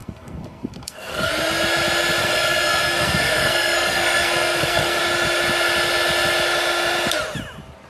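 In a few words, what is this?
heat gun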